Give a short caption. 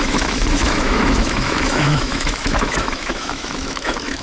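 Mountain bike riding down a dirt and stone trail: tyres rolling over the ground and the bike rattling and knocking over bumps and rocks.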